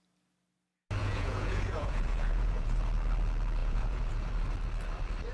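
A bus engine running with road noise, heard from inside the bus: a steady low rumble that cuts in suddenly about half a second in, after a moment of silence.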